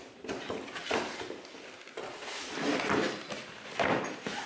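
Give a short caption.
Cardboard box being handled and its lid flap opened: scattered knocks and scraping of cardboard.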